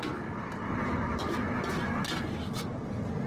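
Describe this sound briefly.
Metal ladle and spatula clanking and scraping against a steel wok as stir-fried food is scooped out onto a plate.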